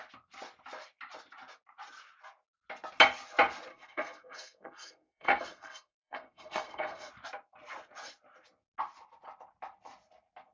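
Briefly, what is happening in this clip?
A spoon scraping and knocking in the cups of a metal cupcake tin.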